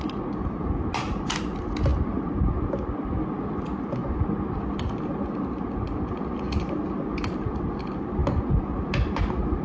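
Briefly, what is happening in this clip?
Small hinged metal mint tins and their cardboard sleeves handled by hand: irregular clicks and taps as the tins are slid out, opened and the mints picked at, over a steady low background hum.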